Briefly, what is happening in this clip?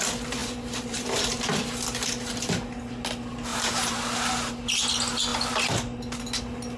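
Scattered light clicks and knocks over a steady low electrical hum.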